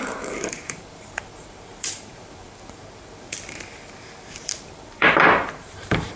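Plastic shrink-wrap on a hardback book being slit with a hobby knife: scattered faint ticks and scratches, then a louder crackling rustle of the film about two-thirds of the way in.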